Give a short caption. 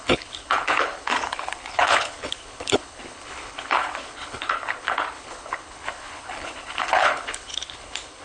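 Small metal bolts and parts being handled: irregular clicks and clinks with light rustling, a few louder knocks spread through, and brief quiet gaps in between.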